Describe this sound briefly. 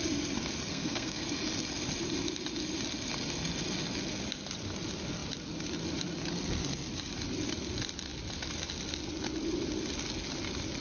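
Sirloin steak sizzling and crackling in a frying pan over the steady rushing hiss of a Coleman Fyrepower canister gas stove burner.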